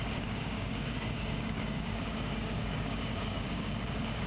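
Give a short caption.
Fire engine's engine running steadily to drive its water pump and feed the hoses: a constant, even drone with a steady hum.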